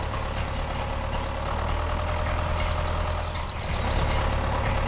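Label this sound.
tractor engine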